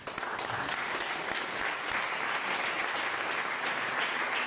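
Audience applauding: a few separate claps about a third of half a second in quickly fill out into steady, continuous applause.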